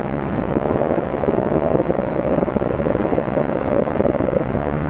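Boeing 747's four jet engines at takeoff thrust as the aircraft accelerates down the runway and rotates: a steady rushing noise with a held drone.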